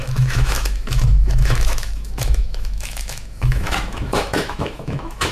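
A cardboard box of foil-wrapped hockey card packs being opened by hand: crinkling and tearing of the packaging as the packs are pulled out, with a few sharp taps, the loudest about four seconds in.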